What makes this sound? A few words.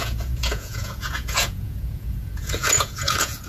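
cardboard box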